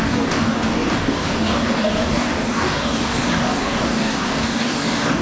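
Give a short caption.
A steady low machine hum with a constant rumble underneath, and faint voices of people nearby.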